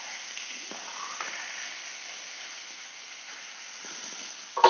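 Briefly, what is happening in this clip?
Steak sizzling steadily as it fries in a metal pan, with a few sharp knocks of a utensil against the pan as the meat is turned.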